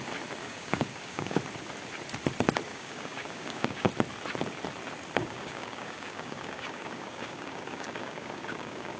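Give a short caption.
Heavy tropical rain falling steadily onto leaves and an asphalt lane, an even hiss.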